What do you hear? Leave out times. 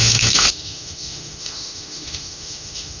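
Garden sprinkler spraying water.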